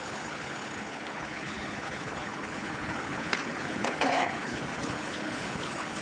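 Steady rush of wind and water around a racing catamaran sailing at speed, with a sharp click a little past halfway.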